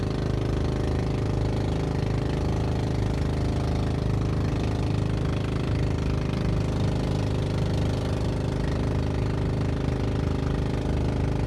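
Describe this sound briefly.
Outrigger bangka boat's engine running steadily under way, a loud, even, rapid knocking drone, with the rush of water and wind over it.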